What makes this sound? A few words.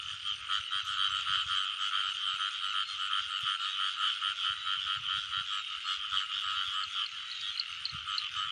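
frog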